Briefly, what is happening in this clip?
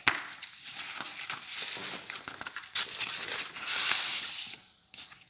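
Paper rustling and scraping as a stiff invitation card is handled and slid out of its paper envelope, with many small crinkles and clicks.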